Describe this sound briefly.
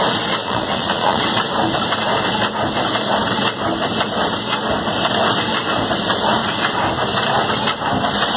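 CD screen-printing and duplication machinery running, a steady mechanical noise with a constant hiss and a few brief breaks.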